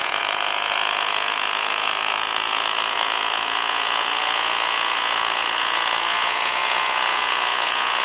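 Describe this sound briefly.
Small petrol engines of gas-powered RC drag cars running with a continuous buzz.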